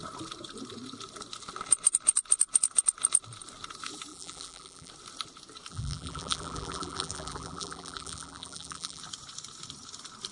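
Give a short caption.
Underwater scuba breathing.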